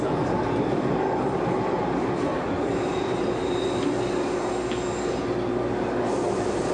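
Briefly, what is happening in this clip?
A TTC H5 Hawker Siddeley subway car heard from inside while it runs through the tunnel: a loud, steady rumble of wheels on rail with a low hum.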